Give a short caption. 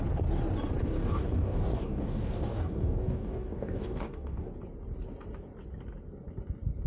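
Isuzu D-Max four-wheel drive passing at low speed over a rough stony dirt track: engine running and tyres on loose stones, with scattered clicks. It fades steadily as the vehicle moves away.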